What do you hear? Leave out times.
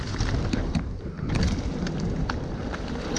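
Mountain bike rolling fast down a bumpy dirt trail strewn with dry leaves.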